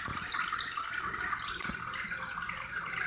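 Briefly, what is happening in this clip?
Steady running water in an indoor pond, an even trickling hiss.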